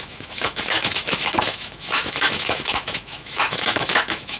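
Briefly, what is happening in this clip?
A small deck of paper oracle cards being shuffled by hand, a rapid run of papery riffles and clicks.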